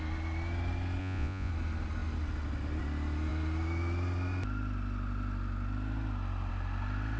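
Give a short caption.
Kawasaki ZX-10R inline-four engine heard from the rider's seat, its revs rising and falling again and again as it pulls away and eases off at street speeds.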